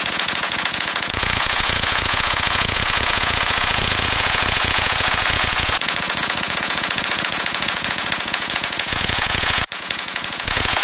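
Tippmann Ordnance .22LR hand-cranked Gatling gun firing a long, rapid, continuous string of rimfire shots. The loudness of the stream shifts a few times, and near the end the shots slow to a last few and stop.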